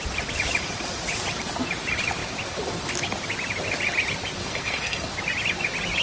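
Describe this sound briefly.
Ducklings peeping.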